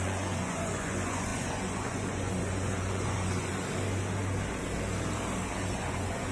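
Mortar spraying machine running: a steady hiss of air and mortar from the spray gun over a low motor hum. The hum eases about half a second in and comes back strongly about four seconds in.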